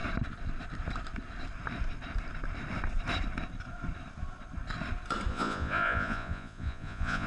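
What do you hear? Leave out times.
Irregular sharp clicks, knocks and scuffs from an airsoft player moving through a building with a chest-mounted camera: footsteps on a debris-strewn floor and gear knocking and rubbing close to the microphone, with faint voices in the background.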